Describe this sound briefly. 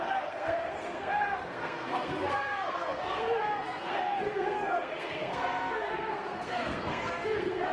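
Basketball dribbled on a hardwood gym floor during live play, under continuous overlapping crowd chatter that fills a large gymnasium.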